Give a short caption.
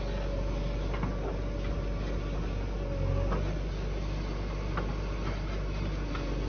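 JCB 3DX backhoe loader's diesel engine running steadily under digging load, with a steady hydraulic whine that shifts a few times as the arm works.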